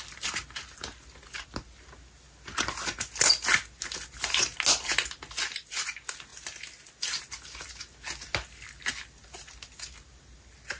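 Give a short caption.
Slime being worked by hand, with irregular sticky crackles and small pops.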